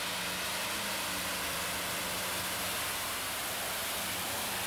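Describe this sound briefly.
Curtiss-Wright R-3350 radial aircraft engine of a modified pulling tractor, running loud and steady at full power as the tractor pulls the sled down the track.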